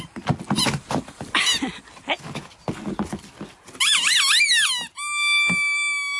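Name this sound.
squeaky toy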